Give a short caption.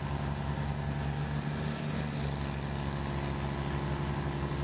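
Two stump grinders running under load, their engines steady as the cutting wheels grind into large cypress stumps. The low engine pulse dips briefly a few times.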